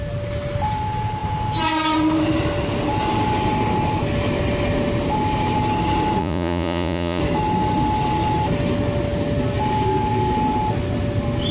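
Level-crossing warning alarm alternating between a higher and a lower tone, each held about a second. About two seconds in comes a short, loud horn blast from a JR 205-series electric commuter train, then the steady rumble of the train running past.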